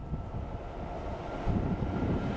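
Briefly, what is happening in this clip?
Container freight train passing at speed.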